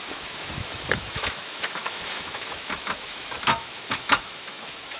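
Scattered footsteps and knocks of a person climbing a metal ladder, with the sharpest clanks about two thirds of the way through, over a steady outdoor hiss.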